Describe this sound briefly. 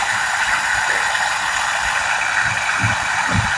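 Onlite L-SS52 pocket radio's small speaker hissing with faint FM static while tuned to 87.5 MHz, with soft low thumps scattered through.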